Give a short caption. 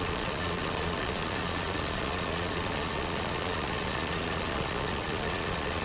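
A vehicle engine idling with a steady hum over an even rushing noise, unchanging throughout.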